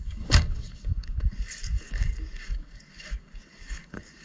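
A spinning reel being cranked to retrieve a cast lure: short whirring clicks several times a second. Wind rumbles on the microphone throughout, and there is one sharp splash-like hit under half a second in as the lure lands on the water.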